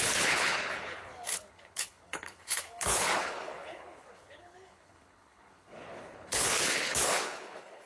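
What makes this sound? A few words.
rifle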